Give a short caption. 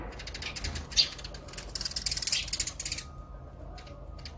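Azure-winged magpie giving harsh, rasping calls.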